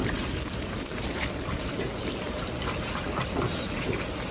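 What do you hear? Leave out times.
Sliced pork belly sizzling and bubbling in hot oil in a carbon-steel wok, with a steady gas wok burner running underneath. A metal ladle stirs it and knocks against the wok now and then, about a dozen sharp clinks spread through the stretch.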